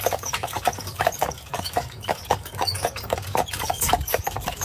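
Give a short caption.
A pair of carriage horses walking on a paved trail, their hooves clip-clopping in a steady, continuous run of overlapping strikes.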